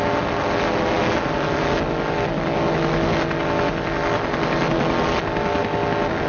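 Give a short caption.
A loud, dense blend of layered noises: a steady wash of noise with several sustained droning tones over it.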